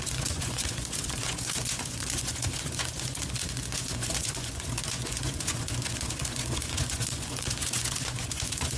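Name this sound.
charcoal fire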